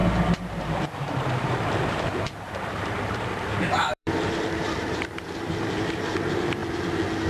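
A fishing boat's engine running steadily under a haze of wind and water noise. The sound cuts out for an instant a little past halfway.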